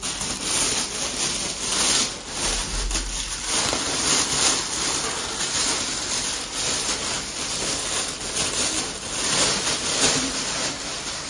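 Thin plastic carrier bag rustling and crinkling as bunches of leafy greens are pulled out of it, the leaves swishing against the plastic. Irregular, dying down near the end.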